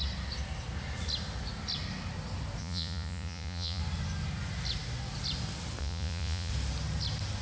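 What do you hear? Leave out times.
Small birds chirping over and over in short, high calls.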